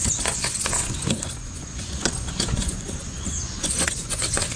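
Irregular metallic clicks and rattles of fishing pliers and the lure's treble hooks as a hook is worked free from a freshly caught snook's mouth.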